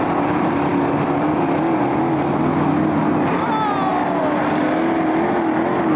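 Brisca F1 stock car engines running on the oval in a steady din, with a wavering engine note underneath; one car falls in pitch as it passes about three and a half seconds in.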